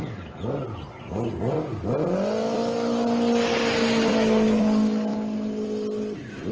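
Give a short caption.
Toyota 3S turbocharged four-cylinder engine of a jet boat revving hard.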